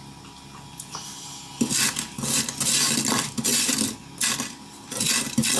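Spatula scraping and pushing sugar-dusted chhana cubes across a dry frying pan, in a run of short scraping strokes starting about one and a half seconds in.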